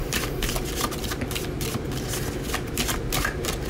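A Starseed Oracle card deck being shuffled by hand: faint, irregular soft clicks of the cards sliding against each other.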